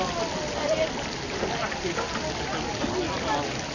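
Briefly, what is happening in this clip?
Indistinct voices of several people talking, too unclear to make out, over a steady background hiss.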